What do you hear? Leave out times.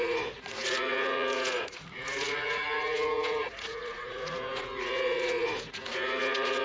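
Cows mooing.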